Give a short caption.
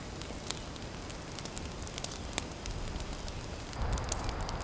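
Small wood campfire crackling with scattered sharp pops.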